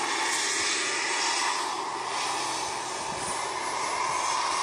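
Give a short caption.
Large radio-controlled scale helicopter in flight.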